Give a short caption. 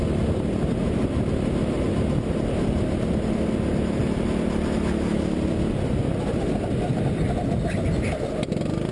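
Kart engine running hard under throttle, its pitch climbing slowly along a straight.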